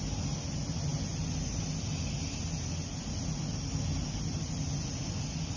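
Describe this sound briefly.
Steady hiss of a compressed-air paint spray gun laying down clear coat, over a steady low hum.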